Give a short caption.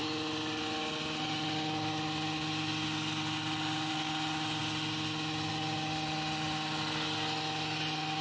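Small gas engine of a handheld hedge trimmer running steadily at cutting speed.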